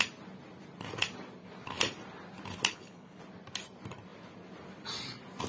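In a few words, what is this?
knife cutting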